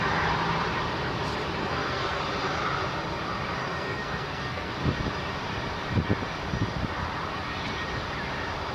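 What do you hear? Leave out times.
Twin rear-mounted turbofan engines of a Bombardier CRJ-type jet running as it rolls along the runway: a steady rushing noise.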